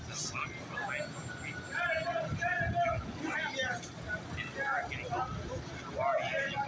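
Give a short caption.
People's voices calling out unintelligibly, with a few longer held calls, over a steady low background rumble.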